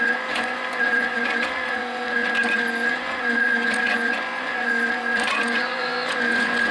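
Bobcat mini excavator's diesel engine running steadily, heard from inside the cab, its pitch dipping slightly now and then as the boom and bucket work. Scattered clicks and knocks go with it, with one sharp knock about two-thirds of the way through.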